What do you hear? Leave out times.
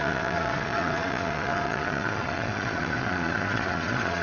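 Tractor engine running steadily under load, heard from inside the cab, with a steady whine over the engine note.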